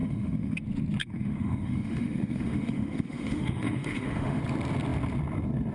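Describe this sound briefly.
Wakeboard planing over lake water, heard from a GoPro housing mounted on the board: a steady, mostly low rush of water and spray.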